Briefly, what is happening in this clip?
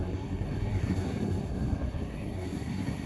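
CSX double-stack intermodal freight train's container well cars rolling past: a steady rumble of steel wheels on rail, with brief high wheel squeals.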